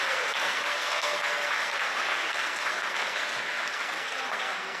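Audience applauding, the clapping slowly dying down toward the end.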